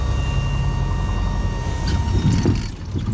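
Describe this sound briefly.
Cessna 182's engine and propeller droning in the cabin on final approach.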